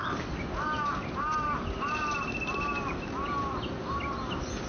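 Crow cawing, a run of about six harsh caws a little over half a second apart, over a low background rumble.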